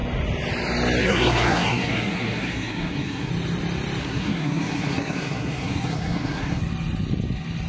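Road traffic: motor vehicle engines running close by, one passing about half a second in with its pitch falling, then a steady engine hum. The sound cuts out for a moment near the end.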